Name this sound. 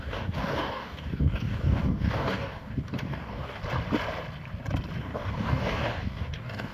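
water splashing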